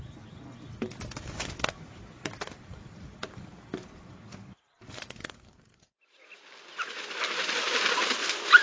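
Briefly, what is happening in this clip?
Irregular clicks and crackles over a faint low rumble.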